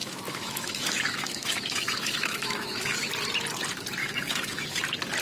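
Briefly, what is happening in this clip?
A group of ducklings peeping continuously, with light splashing as they swim and dabble in shallow water.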